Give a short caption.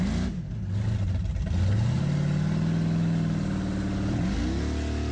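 Engine of a 1000-plus-horsepower off-road rock buggy revving hard as it climbs a steep muddy trail.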